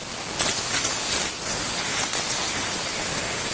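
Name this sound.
bowl and utensil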